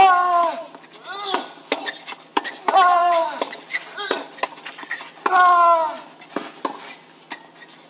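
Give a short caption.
Voices, short and falling in pitch in bursts, with sharp knocks of a tennis ball being struck during rallies.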